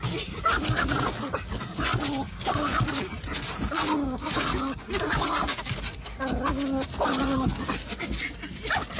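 A dog vocalising over and over, whining and yelping in agitation at a car's windshield wipers, with a person laughing near the end.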